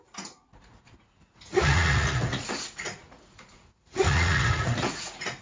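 A 1995 Arctic Cat ZR 700 two-stroke snowmobile engine being pulled over twice on its starter, each about a second of cranking that fades without the engine catching: it isn't firing because there is no spark.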